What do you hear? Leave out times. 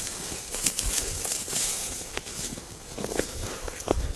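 Footsteps crunching through thin snow and dry grass, an irregular run of short crunches.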